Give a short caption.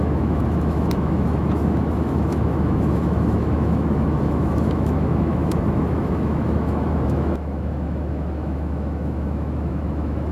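Steady cabin noise of a Boeing 737-700 in flight: a constant rush of air and engine with a low hum underneath, and a few faint clicks.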